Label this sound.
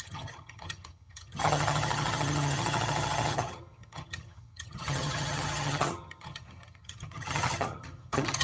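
sewing machine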